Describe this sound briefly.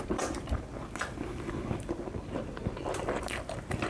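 Close-up eating sounds of two people eating fufu and okro stew with fish by hand: wet chewing, biting and mouth smacks as many short, irregular clicks.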